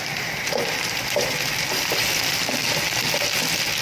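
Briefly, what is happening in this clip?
Chopped onion, garlic and ginger sizzling steadily in hot oil in a nonstick wok over medium flame, frying until soft and translucent. A wooden spoon stirs them with light scraping ticks.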